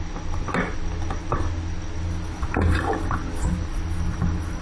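A screwdriver turning screws out of a plastic circuit-board housing: a few scattered sharp clicks and light scrapes of metal on the screw heads.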